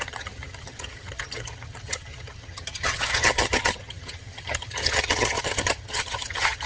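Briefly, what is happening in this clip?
Knife being sharpened.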